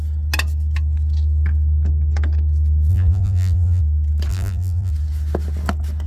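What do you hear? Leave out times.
Spring-loaded jump-starter clamps being handled and clipped onto a battery terminal: scattered sharp clicks and small metallic snaps from the clamp jaws, over a steady low hum.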